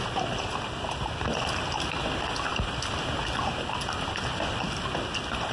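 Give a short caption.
Border collie chewing a treat: irregular faint clicks and smacks of its jaws over a steady low hiss.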